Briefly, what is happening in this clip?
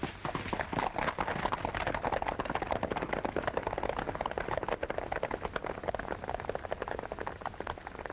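A dense, rapid clatter of many small knocks.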